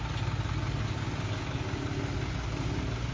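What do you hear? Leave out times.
Truck engine running close by, a deep steady rumble that shifts a little in level.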